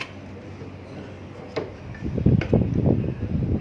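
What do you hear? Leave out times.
Rubber spark plug wire boots being pushed by hand back onto the Maruti 800's spark plugs: a few light clicks.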